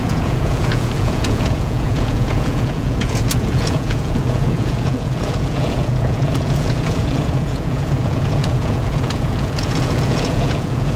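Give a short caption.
Steady road noise heard inside a vehicle's cabin while driving on a gravel road: a low engine and drivetrain drone with tyres rumbling on gravel, and a few faint ticks.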